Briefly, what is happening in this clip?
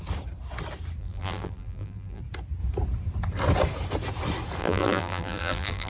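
Cardboard box being handled and opened: scraping and rustling of cardboard, with a few sharp knocks and taps.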